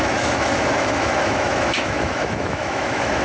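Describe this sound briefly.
Diesel locomotive engine running steadily.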